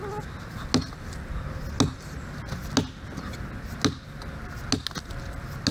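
Axe chopping into a log: seven sharp blows, about one a second.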